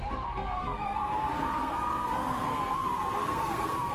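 Emergency-vehicle siren, a fast yelp sweeping up and down about three times a second over a slower wailing tone, with a low rumble underneath.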